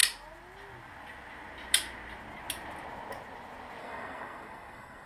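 Sharp metallic clinks of a hand tool on a race motorcycle's front fork and wheel fittings during a front wheel change: four clicks spaced roughly a second apart, the first two loudest, over a steady low background noise.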